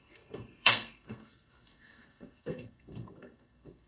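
Metal locking tabs of a keyboard speaker grill being twisted with pliers against the plastic panel: a few scattered clicks and knocks, the sharpest about a second in.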